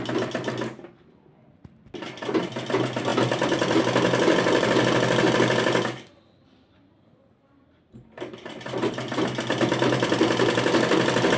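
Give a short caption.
Domestic sewing machine stitching fabric in three runs, its needle clattering fast and evenly: a short run.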